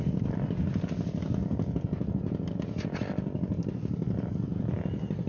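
A small engine running steadily, a rapid even pulse with little change in speed.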